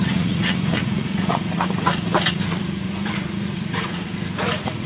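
Plastic tarpaulin rustling and crinkling in short scrapes and clicks as it is worked onto a metal tube of a wing frame, over a steady low hum.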